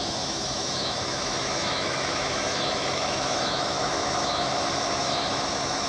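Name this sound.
paramotor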